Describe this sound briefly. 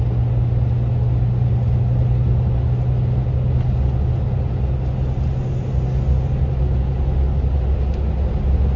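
Lorry engine and road noise droning low and steady inside the cab at motorway speed.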